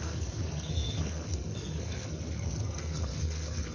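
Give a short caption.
Wind buffeting the microphone: a steady, heavy low rumble that wavers in strength.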